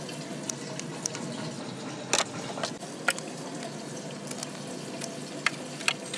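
Scissors snipping spinach stems: sharp clicks, irregular and some in quick pairs, over a steady hiss.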